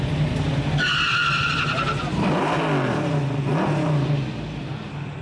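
Two turbocharged Isuzu Impulse four-cylinder engines launching off a drag strip start line. Engines run steadily, then there is a brief high tyre squeal about half a second in. The engines then rev up and drop back with each gear change, fading as the cars pull away.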